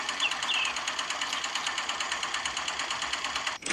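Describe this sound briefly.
Miniature DIY cement mixer running.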